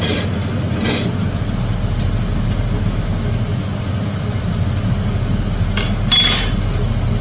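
Metal cutlery clinking against dishes a few times, the sharpest, loudest clink about six seconds in, over a steady low hum.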